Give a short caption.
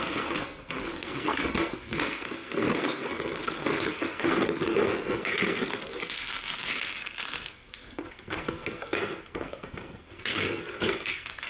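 Unboxing a toy track set: a cardboard box being opened and plastic packaging and plastic track pieces being handled, with rustling and crinkling and many small clicks and knocks.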